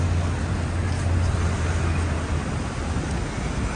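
City street traffic noise, with the low, steady rumble of a vehicle engine that eases off about two and a half seconds in.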